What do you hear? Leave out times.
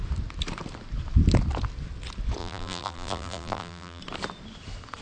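Footsteps on a path of loose stones.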